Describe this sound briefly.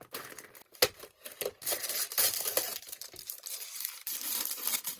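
Tissue paper crinkling and rustling as a wrapped toy figure is pulled out of a cardboard box compartment and unwrapped.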